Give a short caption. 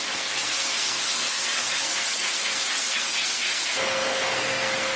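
Hose-fed pet blow dryer blasting air onto a wet dog's coat: a loud, steady rushing hiss.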